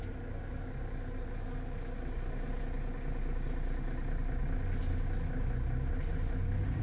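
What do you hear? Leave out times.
Mercedes-Benz Citaro city bus engine idling while the bus stands still.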